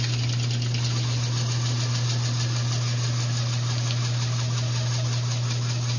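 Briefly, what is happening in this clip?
Small model steam engine running fast on steam from a mini boiler, a rapid even chuffing with a loud hiss of steam.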